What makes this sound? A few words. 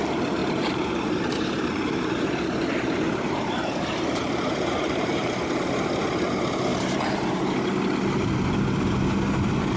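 fire engine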